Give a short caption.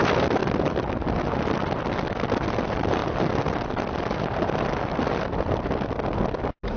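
Wind buffeting a microphone held out the side window of a vehicle at highway speed, over a steady rush of road noise.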